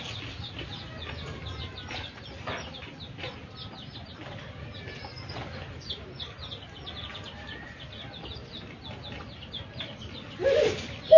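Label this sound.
rooster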